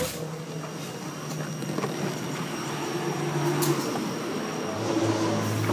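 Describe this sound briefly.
Old Volvo sedan's engine idling, running on gas (LPG).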